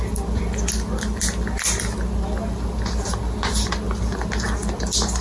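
Scattered small clicks and rustles of a plastic baby bottle being handled, the sharpest about one and a half seconds in, over a steady low hum.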